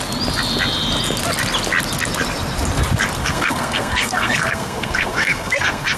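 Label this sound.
duck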